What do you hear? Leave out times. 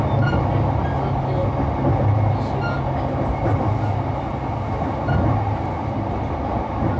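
E233 series 3000 subseries electric multiple unit running at steady speed on the Yamanote freight line. A steady rumble and wheel-on-rail noise comes through.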